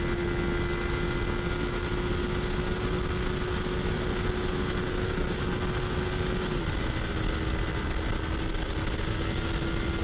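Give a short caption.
Motorcycle engine running at steady high revs under way, its note climbing slowly as the bike speeds up.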